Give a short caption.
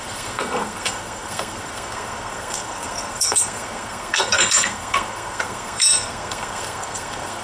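Steel hitch parts on a John Deere 110 TLB's three-point hitch clinking and knocking as pins, clips and a lift link are handled and fitted. The sharp metal clinks come one by one at irregular intervals.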